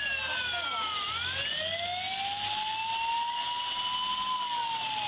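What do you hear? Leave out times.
Fire engine siren wailing, its pitch sweeping slowly.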